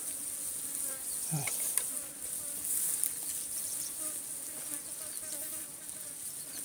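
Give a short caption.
Steady, high-pitched chirring of insects in the grass and brush, with a faint low buzzing of flies around the food.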